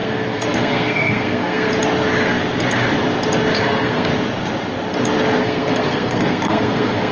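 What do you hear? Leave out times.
Computer mouse clicking a dozen or so times, several clicks in quick pairs, over a faint steady hum.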